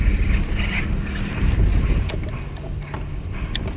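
Wind rumbling on the microphone aboard a small boat on choppy water, with a faint steady hum underneath. Scattered small clicks and ticks come in the second half.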